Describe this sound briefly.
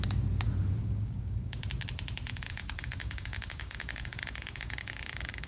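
Compressed air from an air hose blowing on a fidget spinner: a few faint clicks.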